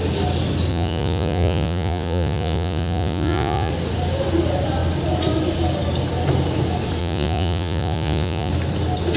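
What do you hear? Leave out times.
Mustard gravy with fried katla fish simmering in a steel kadai over a gas flame, a steady low hiss.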